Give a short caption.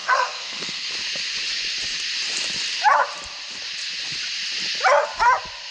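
Young redbone coonhound barking at a tree where she has treed a raccoon.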